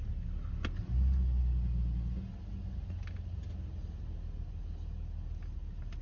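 A car's engine and rumble heard from inside the cabin, swelling louder for about a second and a half shortly after a second in, then settling back to a steady low rumble. A few faint clicks come through over it.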